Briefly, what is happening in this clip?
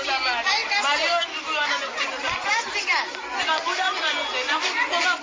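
A person talking steadily, the voice thin with the bass cut away, as from a phone or field recording.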